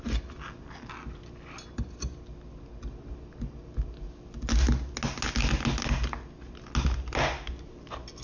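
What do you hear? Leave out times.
Chef's knife cutting through live European green crabs on a plastic cutting board to dispatch them: irregular sharp knocks of blade and shell against the board.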